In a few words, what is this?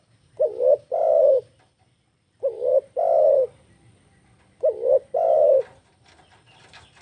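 dove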